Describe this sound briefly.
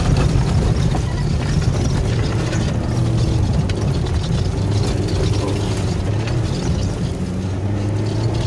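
Mitsubishi Pajero Sport's engine running hard, heard from inside the cabin, its pitch rising and falling as the driver speeds up and eases off. A steady rumble from the tyres on the dirt track runs underneath, with frequent short knocks and rattles from the body over the rough ground.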